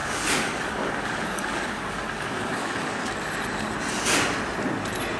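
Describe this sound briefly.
Steady background noise.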